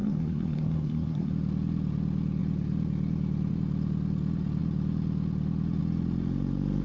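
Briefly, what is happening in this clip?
Suzuki Hayabusa inline-four sport bike with an aftermarket slip-on exhaust, standing still and idling steadily.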